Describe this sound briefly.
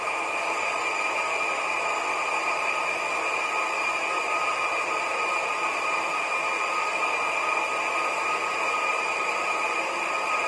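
Electric countertop blender running steadily, grinding a wet spice paste. The motor gives an even, high whine that holds the same pitch and level throughout.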